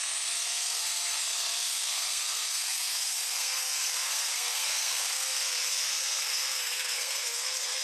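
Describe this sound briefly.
Super stock diesel 4x4 pulling truck at full throttle, dragging the sled down the track.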